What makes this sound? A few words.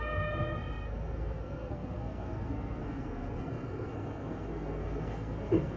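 fire engine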